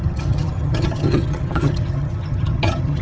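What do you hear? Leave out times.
Wooden spoon stirring chicken pieces in oil in a clay haandi.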